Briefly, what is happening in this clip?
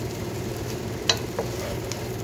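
Pancit noodles being stir-fried and tossed in a pot: a steady frying sizzle under a low hum, with scattered clicks and knocks of a wooden spoon and plastic spatula against the pot.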